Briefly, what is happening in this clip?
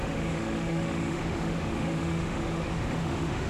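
A rigid inflatable boat's engine running steadily at speed, a constant hum under the rush of wind and water from the moving hull.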